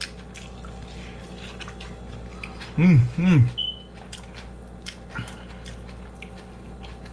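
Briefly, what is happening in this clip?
A person eating fried egg and rice by hand, with soft chewing, small wet mouth clicks and squishes of the food being torn.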